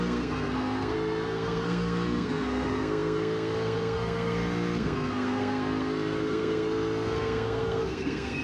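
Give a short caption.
MARC Car race car engine heard from the cockpit at racing pace, revving up through the gears in repeated rising steps with quick upshifts, and falling away a few times under braking and downshifts.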